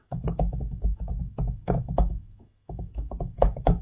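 Typing on a computer keyboard: a run of quick, irregular key clicks, with a short break about three seconds in.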